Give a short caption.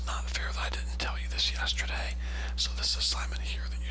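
A person's voice, faint and breathy like whispering, in short irregular bursts over a steady low electrical hum.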